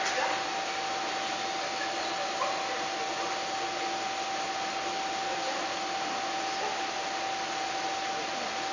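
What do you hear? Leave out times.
A steady high-pitched hum runs throughout, with about four short vocal calls scattered among it.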